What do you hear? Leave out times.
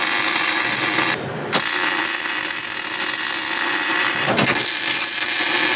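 Electric arc welding crackling steadily as the spider gears are welded to the carrier of a Chevy 10-bolt differential, locking it into a spool.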